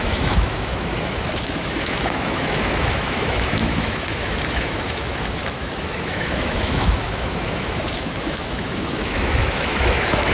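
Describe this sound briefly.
Steady rushing of a river with wind buffeting the microphone, and a few faint clicks here and there.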